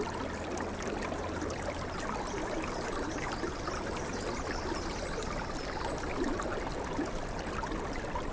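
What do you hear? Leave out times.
Steady flowing water, like a stream running and trickling, as a continuous nature sound bed.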